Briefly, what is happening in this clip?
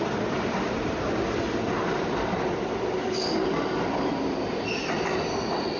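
New York City subway train of R143 cars moving through an underground station, a loud, steady rumble of wheels on rail.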